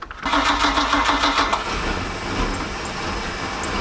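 Mercruiser inboard boat engine being started: about half a second in it cranks with a fast pulsing beat, catches after about a second and a half, and then runs steadily.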